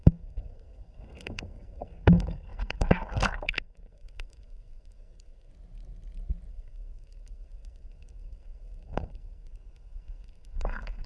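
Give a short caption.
Water sloshing and splashing around a waterproof action camera moving through shallow water and breaking the surface, with scattered sharp knocks on the housing.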